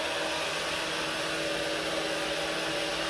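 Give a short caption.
A small electric appliance motor running with a steady whir and airy hiss under a low hum.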